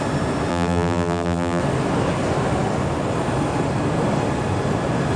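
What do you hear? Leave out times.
Steady, unbroken mechanical noise of woodworking machinery running in a large exhibition hall, with no separate cuts, starts or stops.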